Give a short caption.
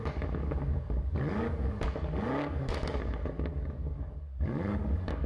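BMW M5 Competition's 4.4-litre twin-turbo V8 revved in several short blips through its quad exhaust, each rev rising and falling in pitch. Sharp pops and crackles come as the revs drop.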